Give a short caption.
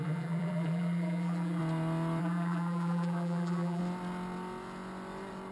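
Renault Clio RS rally car's 2.0-litre four-cylinder engine pulling hard at steady high revs, heard from inside the cabin.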